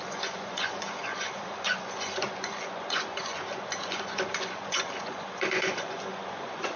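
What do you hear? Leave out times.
Cooking utensil stirring in a hot pan, with irregular clinks against the metal over frying sizzle; the ground spices for the kadai chicken have just gone in to fry.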